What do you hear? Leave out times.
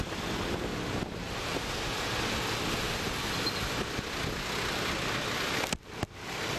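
Steady rush of wind and road noise from riding a motorcycle in traffic, the engine running underneath.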